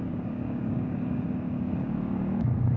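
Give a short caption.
Honda CB500X parallel-twin engine with a GPR Furore Nero exhaust, heard from the rider's seat while cruising steadily.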